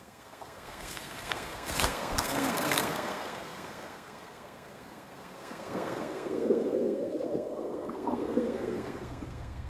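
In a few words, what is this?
waves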